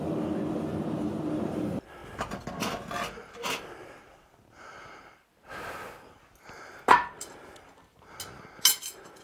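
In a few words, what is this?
blacksmith tongs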